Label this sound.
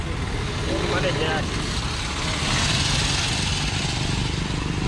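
road traffic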